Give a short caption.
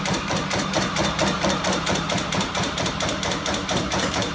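A homemade aluminium flywheel-and-crank machine driven by an electric motor, running fast. Its linkages make a rapid, even clatter over a steady hum.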